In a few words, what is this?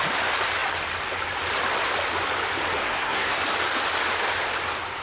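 ocean waves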